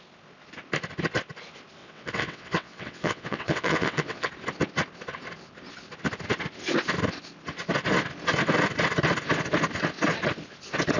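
Coping saw cutting a cope into the end of a piece of wooden trim molding, with quick, irregular rasping strokes starting about a second in.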